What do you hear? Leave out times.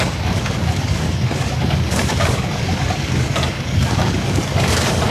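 Safari jeep engine running as the open-sided vehicle drives along a rough dirt forest track, a steady low rumble with occasional sharp knocks and rattles from the body over bumps.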